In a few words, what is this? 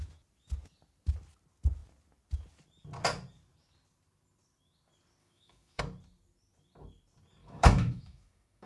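footsteps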